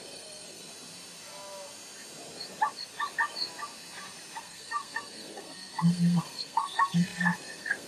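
Animal calls: short, high calls repeating irregularly from about two and a half seconds in, joined near the end by a few louder, low-pitched calls.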